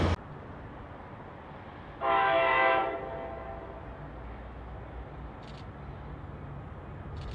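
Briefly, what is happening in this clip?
A diesel passenger locomotive passes close with a heavy, low engine rumble that cuts off suddenly.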